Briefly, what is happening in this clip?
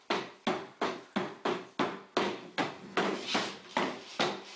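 A small wooden folding table rocking and knocking its legs against a wooden floor.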